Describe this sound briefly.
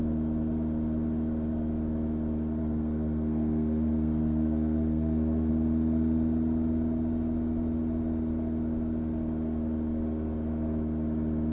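Honda CB1300's inline-four engine running at steady revs while riding.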